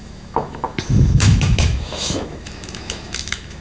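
Light clicks and taps of kitchen items being handled around a glass mixing bowl on a countertop, with a low muffled rumble lasting about a second from about a second in.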